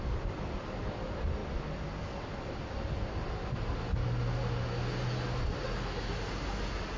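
Street traffic noise: a steady low rumble of cars passing on the road. About four seconds in there is a sharp knock, followed by a low steady drone lasting about a second and a half.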